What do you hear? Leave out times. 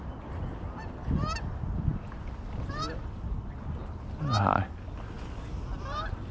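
A flock of Canada geese honking.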